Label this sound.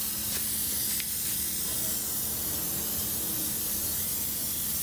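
spray can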